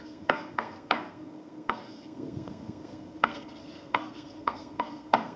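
Chalk tapping on a chalkboard as words are handwritten, a sharp tick with each stroke. A short run of ticks comes first, then a quieter pause of about two seconds, then a longer run of about nine ticks.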